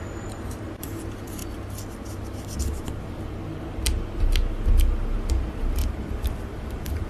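Makeup applicator wand dabbing red liquid onto clear slime: a string of small sharp clicks and taps at irregular intervals, busiest in the second half, over a steady low rumble.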